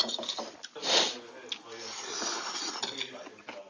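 Spoons and chopsticks clinking against ceramic bowls as people eat soup, with many small clicks and a short rush of noise about a second in.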